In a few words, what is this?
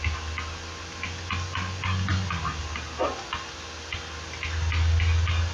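stylus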